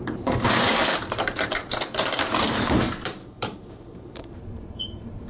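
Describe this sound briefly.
A faint steady low hum.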